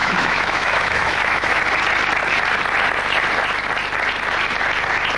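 Studio audience applauding, a steady even clapping.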